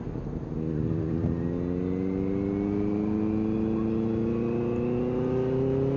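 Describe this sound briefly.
Benelli 600i four-cylinder motorcycle engine under way, heard from the rider's seat.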